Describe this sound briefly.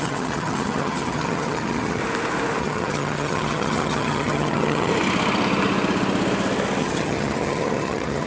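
Cars driving past close by on a street.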